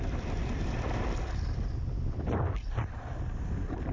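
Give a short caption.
Wind buffeting a GoPro action camera's microphone in a steady low rumble as the rider moves over the ice.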